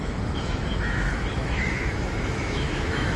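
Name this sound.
crow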